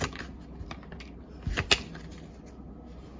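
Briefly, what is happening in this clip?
Tarot cards being shuffled by hand, a run of sharp card snaps and slaps.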